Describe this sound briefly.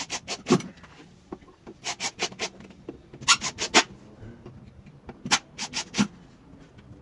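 Nail gun firing into plywood cabinet panels: sharp shots in quick runs of three or four, about five runs.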